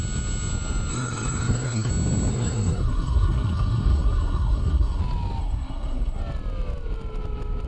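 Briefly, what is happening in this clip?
Onboard sound of a Hobby King Wicked Wing flying wing in flight: wind rushing over the camera's microphone with the steady whine of its nose-mounted electric motor and propeller.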